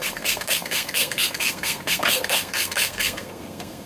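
Pixi Makeup Fixing Mist pump bottle spritzed at the face again and again, a quick run of short hissing sprays that stops about three and a half seconds in.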